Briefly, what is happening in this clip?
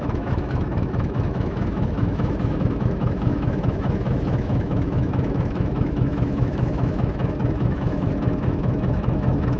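John Deere tractor engine running steadily under way, heard from the driver's seat with its exhaust stack just ahead.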